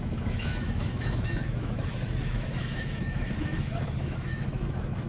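Railway train running along the track: a steady low rumble and rushing noise with a few sharp knocks, and faint thin high-pitched squeal tones from the wheels.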